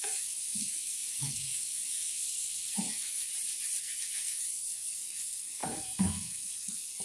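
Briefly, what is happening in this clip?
Shrimp and garlic sizzling in butter in a frying pan over low heat, a steady high hiss, with a few short knocks and scrapes of a spatula against the pan.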